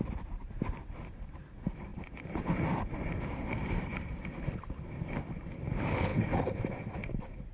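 Wind buffeting the microphone in gusts, loudest about two and a half seconds in and again around five and a half to six and a half seconds in, with scattered small clicks.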